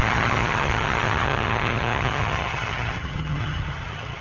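Airbus A330-200's Rolls-Royce Trent 700 turbofans running at idle as the airliner taxis, a steady jet roar and hiss. A low rumble swells briefly about three seconds in, and the sound eases a little just after.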